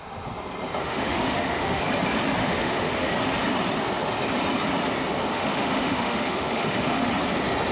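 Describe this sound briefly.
PKP Intercity Pendolino (ED250) high-speed electric trainset passing close at speed.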